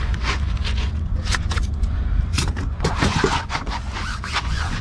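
Stiff sail cloth and tape crackling and rustling as hands press and smooth a patch onto a sail, with a string of short, irregular crinkles over a steady low rumble.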